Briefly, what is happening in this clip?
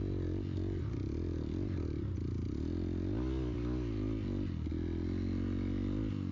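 Motorcycle engine running close by while riding, its revs rising and falling again and again as the throttle is worked.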